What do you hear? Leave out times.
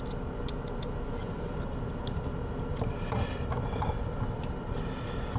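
Screwdriver clicking and tapping against screws and the metal chassis of a Pioneer car amplifier, in short irregular clicks.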